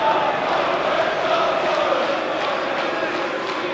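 Football stadium crowd: a steady din of many voices, with fans chanting.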